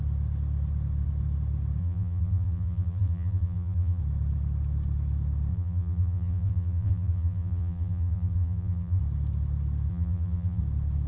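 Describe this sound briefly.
Light aircraft's piston engine and propeller heard from inside the cabin, running with a steady low drone.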